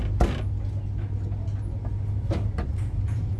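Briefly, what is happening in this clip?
Heavy Chinese cleaver knocking on a thick round wooden chopping block.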